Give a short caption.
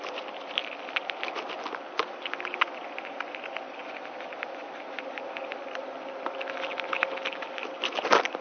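Gray squirrel eating birdseed at a feeder: irregular small clicks and crackles of seeds being cracked and shuffled, with a few louder clusters of clicks. A faint steady hum runs underneath.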